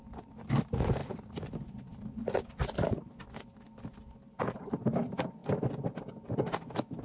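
Fabric hammocks being taken down from a wire rat cage: plastic hanging clips clicking and quilted cloth rustling as they are handled, in short irregular bursts.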